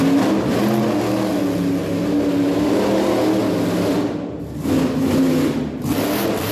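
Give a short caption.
Monster truck engine revving hard at high throttle. The revs drop off and come back up several times.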